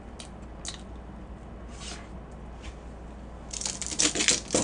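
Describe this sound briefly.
Clear plastic cake film crinkling and rustling as it is handled, in two spells, with a few sharp clicks of a metal fork against a ceramic plate in between.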